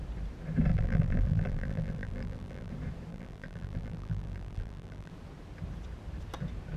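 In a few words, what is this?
tennis racket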